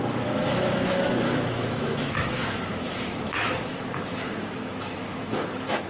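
Eating at a plate of skewered meatballs: a few sharp clicks and taps of wooden skewers against the plate, the loudest about three and a half seconds in as a bundle of skewers is lifted, over a steady electric-fan hum.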